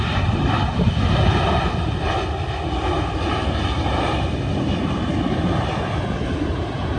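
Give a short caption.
Boeing 737-700 jet engines running loud as the airliner rolls down the runway after landing.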